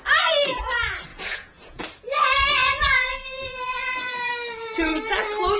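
A child's voice making wordless sounds: a short wavering call, then one long held cry that slowly falls in pitch for about two and a half seconds, with more vocalising near the end.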